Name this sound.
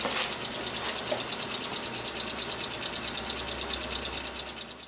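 motor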